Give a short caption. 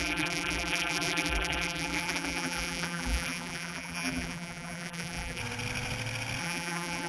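Legends race car's Yamaha motorcycle engine at racing speed, heard on board.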